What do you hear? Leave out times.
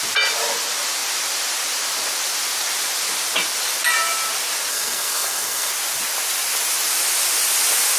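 Hammer blows on a wooden floor: a few single metallic-ringing knocks.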